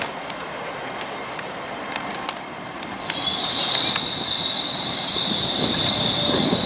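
GWR Hitachi Intercity Express Train running slowly into a platform: a steady high-pitched brake squeal sets in about three seconds in and holds, over the rising rumble of the approaching train. A few light clicks come before the squeal.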